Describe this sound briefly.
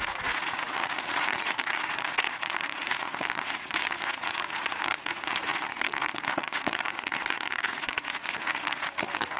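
Plastic sheeting crackling and crinkling under children's bicycle tyres, a steady, dense crackle with many sharp clicks throughout.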